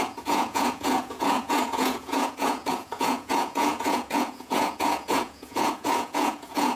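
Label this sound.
coconut grater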